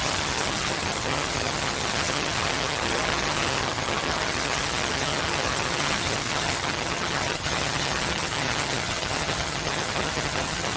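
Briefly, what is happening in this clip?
Loud, steady static hiss with no motor tone in it, the noise of the FPV video link's empty audio channel as recorded by the headset.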